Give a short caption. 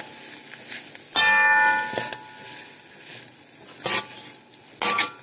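Perforated metal spatula scraping and striking a metal wok while stir-frying clam meat, in irregular strokes, the wok ringing briefly after the harder knocks.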